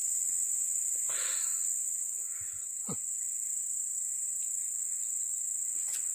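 A steady, high-pitched chorus of insects droning over swamp forest. There is a brief soft rustle about one and a half seconds in, and a short falling chirp about three seconds in.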